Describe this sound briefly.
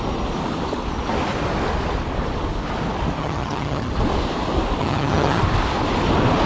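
Small waves washing onto a sandy beach at the water's edge.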